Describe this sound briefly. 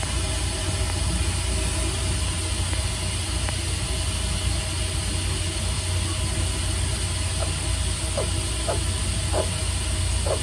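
Steady low hum and hiss of the enclosure's background.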